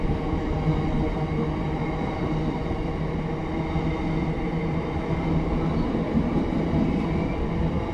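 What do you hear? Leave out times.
Diesel-hauled freight train passing: a steady engine drone over rolling wheel-and-rail noise.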